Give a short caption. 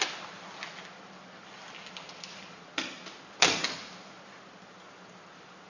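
Small pocket items, a phone and a plastic water bottle among them, dropped one by one onto a carpeted floor. They land with about six sharp knocks.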